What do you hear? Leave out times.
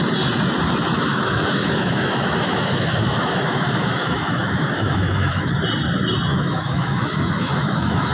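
Steady road traffic noise, an even rumble and hiss of passing vehicles, with a few brief high tones here and there.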